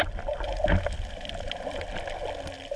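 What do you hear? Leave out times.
Water heard with the camera under water: muffled sloshing and gurgling with bubbling, broken by many irregular knocks and low thumps.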